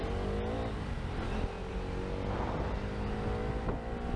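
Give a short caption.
Motorcycle engine accelerating under the rider.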